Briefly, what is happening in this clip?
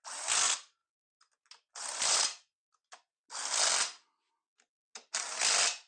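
Quarter-inch cordless impact driver hammering on the crankshaft main-cap bolts, snugging them down before they are torqued.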